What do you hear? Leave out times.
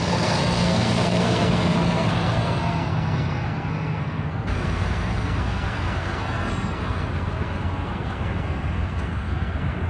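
Road vehicle driving.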